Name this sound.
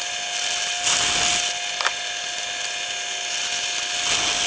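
drill press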